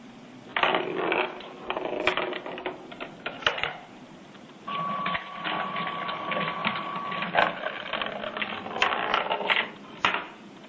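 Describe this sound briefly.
Student-built electromechanical Rube Goldberg machine running: bursts of clicking and rattling from its moving parts.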